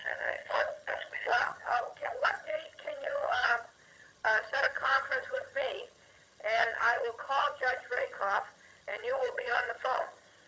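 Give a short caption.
Recorded telephone conversation: voices heard thin and narrow over a phone line.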